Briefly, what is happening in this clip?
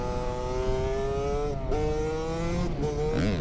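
KTM 65 SX two-stroke dirt bike engine under the rider, revving hard through the gears: its pitch climbs in long pulls and drops back at each shift.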